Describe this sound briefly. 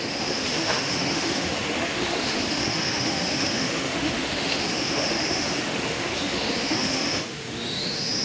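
Shallow stream running over rocks.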